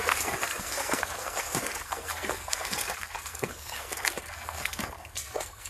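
Shallow muddy water sloshing and splashing as hands and legs move through it, many small irregular splashes.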